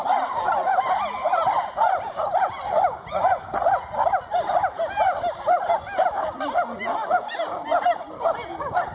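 A group of chimpanzees calling together: a dense chorus of short, overlapping hooting calls that rise and fall in pitch, several each second.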